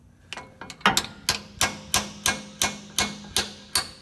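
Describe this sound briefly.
Hammer striking a steel punch held against the bottom of a spin-on oil filter, enlarging a drain hole so the filter can drain before removal: a few scattered taps.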